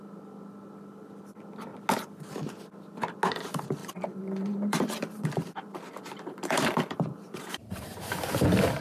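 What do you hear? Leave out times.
Cardboard toy packaging being handled as items are taken out of it.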